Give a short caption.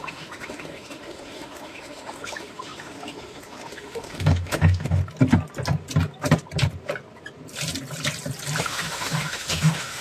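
Tap water running into a plastic basin in a stainless steel sink, with hands splashing and rubbing fish in the water.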